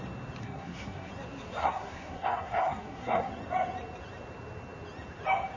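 A dog barking six short times over a steady background hum, with the barks between about two and four seconds in and one more near the end.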